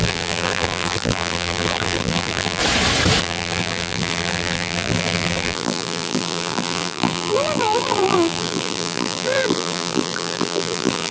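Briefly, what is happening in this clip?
Steady rush of river water.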